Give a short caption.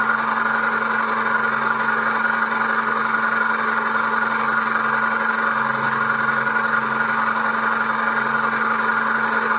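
Electric oil extractor pump running with a steady, even hum, sucking engine oil up through a thin tube for a topside oil change.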